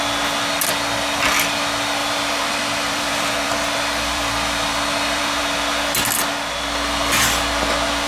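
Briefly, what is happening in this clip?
Small sharp clicks and taps of a precision screwdriver and tweezers on an iPhone 6's aluminium housing as tiny screws and brackets are worked, about a dozen scattered through, over a steady hiss with a low hum.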